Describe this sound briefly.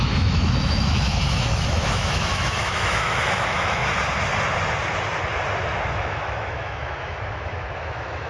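Boeing 747-400's four jet engines running loudly as the airliner rolls out along the runway after touchdown.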